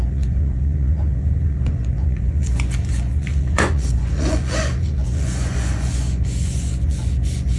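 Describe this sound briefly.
Paper rustling and rubbing as a sheet is folded over and smoothed down with glue.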